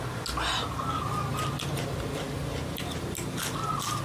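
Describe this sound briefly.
Close-up chewing of crispy fried mole crickets: irregular sharp crunches scattered throughout.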